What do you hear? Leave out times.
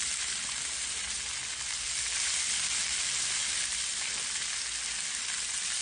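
Bone-in beef short ribs (uwdae-galbi) sizzling steadily on an iron griddle plate, with a few small ticks.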